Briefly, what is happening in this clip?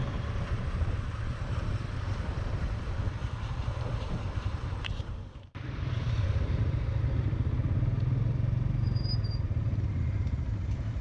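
Motorcycle engine running steadily while riding.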